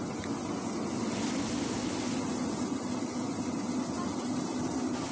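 QD-MS-800 brush-roller washing and peeling machine running: water spraying steadily from the spray bar onto ginger tumbling on the rotating brush rollers, over a steady low motor hum. The hiss briefly grows brighter about one and a half seconds in.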